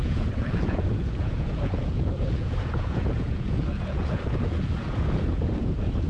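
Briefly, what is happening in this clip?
Steady wind buffeting the microphone, with water rushing along the hull of a small wooden sailing dinghy under way.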